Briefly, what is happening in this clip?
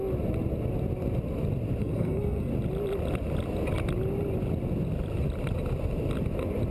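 Off-road race truck's engine at full race pace, its revs rising and falling again and again as the driver works the throttle, with knocks and rattles from the rough dirt track.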